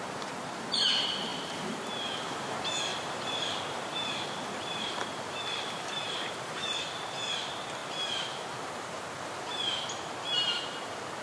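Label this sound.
bird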